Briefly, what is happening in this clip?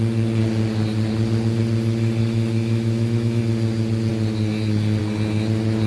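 Multirotor drone's motors and propellers humming steadily.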